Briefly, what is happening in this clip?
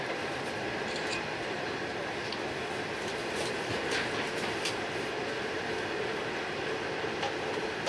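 Steady interior noise in the upper-deck cabin of an E4 series Max double-decker Shinkansen: an even rumble and hiss with a faint hum. A few sharp clicks and knocks break through it.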